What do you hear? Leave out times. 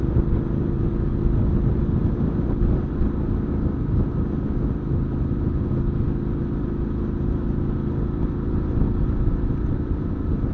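Triumph Scrambler 900's parallel-twin engine running steadily through an aftermarket Arrow exhaust while the bike cruises at a constant speed.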